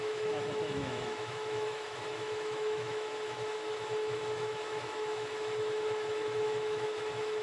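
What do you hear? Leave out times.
A motor running steadily nearby: a constant hum with a mid-pitched whine that holds one pitch without speeding up or slowing down.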